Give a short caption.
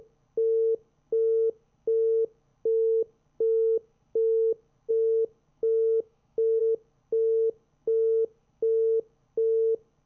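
Telephone engaged (busy) tone.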